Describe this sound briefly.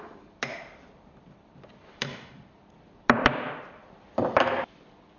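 Rotary tool running at reduced speed in a router jig, its bit cutting through an HPL (high-pressure laminate) sheet with a steady high-pitched whine.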